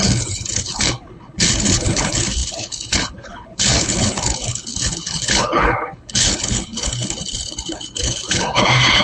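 Breathing through the mouthpiece and corrugated tube of a volumetric incentive spirometer: four long breaths of about one and a half to two seconds each, with short pauses between. It is a lung-expansion exercise, keeping the indicator ball between two marks.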